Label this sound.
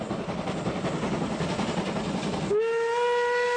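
steam locomotive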